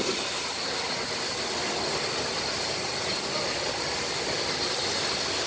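Steady whooshing noise of a large evaporative air cooler's fan running.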